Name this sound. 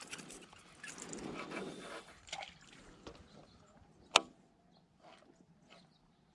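water splash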